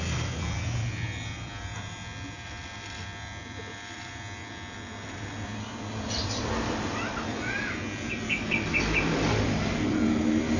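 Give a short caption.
HK-900 electric hair clipper running with a steady buzz as it is worked over the chin and jaw, cutting beard stubble, its blades freshly oiled. A low rumble rises and falls underneath.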